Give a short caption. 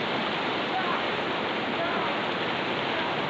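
Loud, steady rushing noise of flowing water, with a few faint short calls heard over it.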